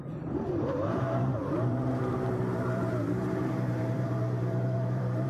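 Jet ski engine revving up, its pitch rising and wavering for about the first two seconds. It then runs at a steady pitch close by.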